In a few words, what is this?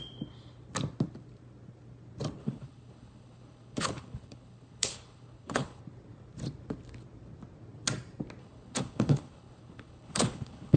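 slime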